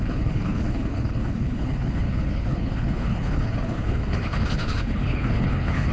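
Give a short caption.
Go-kart engines running steadily at slow parade pace, heard through a camera mounted low on a kart, with a heavy low rumble throughout.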